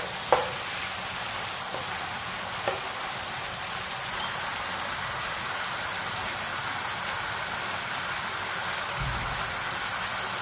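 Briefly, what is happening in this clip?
Pork and garlic sizzling in oil in a nonstick frying pan, with a metal slotted spatula clicking and scraping against the pan as it stirs.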